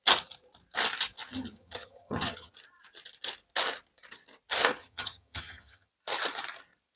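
Sheets of brown paper rustling and crinkling as they are folded in half and pressed flat by hand, in a series of short, irregular rustles.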